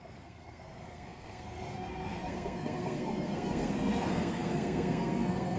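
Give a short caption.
Meitetsu express electric train passing through the station at speed.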